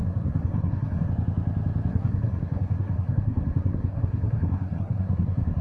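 Motorcycle engine running at low, steady revs while the bike rolls slowly, its exhaust pulses quick and even with no revving.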